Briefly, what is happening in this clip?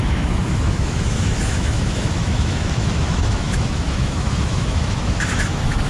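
Wind rumbling on the microphone over a steady rush of surf.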